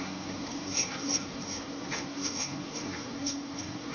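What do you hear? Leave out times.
Watercolour brush dabbing and tapping on paper and the plastic paint tray: a scattered series of small, sharp clicks and taps over a steady low hum.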